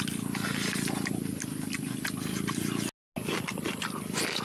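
Close-up chewing and wet lip-smacking of someone eating pork skin with green chilli: many short clicks over a steady low hum. The sound cuts out for a moment about three seconds in, and the smacking is loudest near the end.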